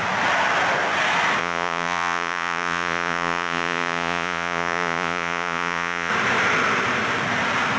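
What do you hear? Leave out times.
Boeing 767 freighter's jet engines on the landing rollout.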